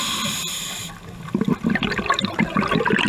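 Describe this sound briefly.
Scuba regulator breathing heard underwater.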